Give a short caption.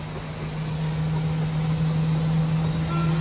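Truck engine running under way, heard from inside the cab.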